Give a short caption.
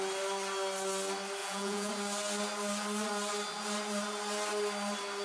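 Dual-action sander running against an aluminum snowmobile tunnel, sanding the metal: a steady motor hum whose pitch wavers slightly as it is worked over the panel, with a scratchy hiss of abrasive on aluminum.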